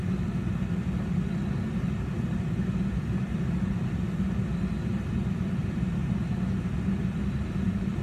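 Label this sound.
gas furnace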